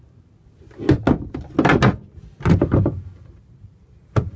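Hinged wooden lids of a sailboat's galley-counter storage lockers being lifted and set down, giving a series of short wooden knocks and clunks, with a sharp one near the end.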